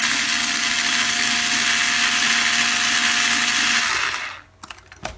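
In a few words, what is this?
electric drill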